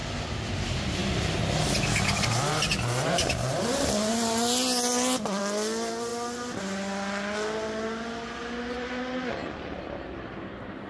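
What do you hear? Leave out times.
Two rally cars at full throttle, one after the other.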